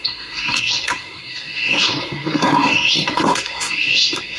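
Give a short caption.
Clicks and light rattling of hands handling a car stereo's wiring harness and crocodile-clip power leads.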